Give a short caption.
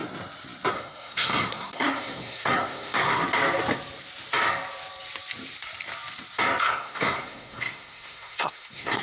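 Bullock cart drawn by a pair of bullocks rolling over a rough dirt track: an irregular clatter of knocks, rattles and creaks from the cart and its wooden yoke.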